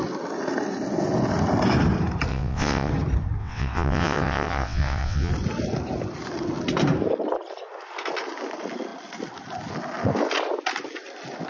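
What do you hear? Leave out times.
Skateboard wheels rolling over concrete, broken by many sharp clacks of the board popping and landing during tricks.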